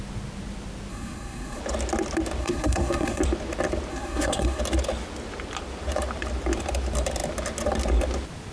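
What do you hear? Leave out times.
Irregular clicking and tapping of small hard objects being handled.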